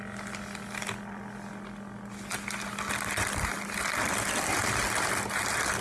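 Thin plastic shopping bag crinkling and rustling as a hand rummages inside it, starting about two and a half seconds in and going on busily after that.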